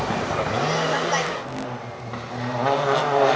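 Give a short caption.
Rally cars at full throttle passing one after another, engines revving up and falling back through gear changes, with sharp exhaust bangs.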